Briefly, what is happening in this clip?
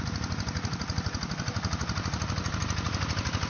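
Single-cylinder diesel engine of a two-wheel hand tractor running steadily under load as it pulls a plough through dry soil.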